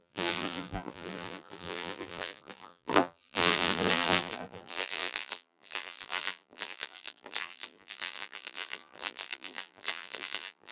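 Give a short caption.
Plastic parts bags full of small building bricks being handled and set down on a wooden table.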